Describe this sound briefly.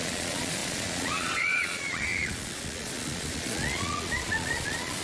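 Waterfall pouring into a rock pool: a steady, constant rush of water.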